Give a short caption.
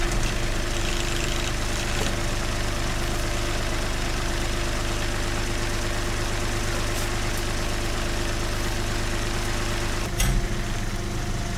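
Tractor diesel engine running.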